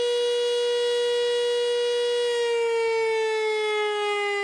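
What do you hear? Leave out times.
Electromechanical fire-station siren sounding one steady, loud tone, the memorial signal for the Warsaw Uprising's 'W' hour.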